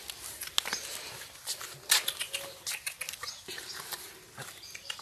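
Scattered light clicks and taps as a young puppy mouths a small can and steps about on paving stones, the sharpest tap about two seconds in.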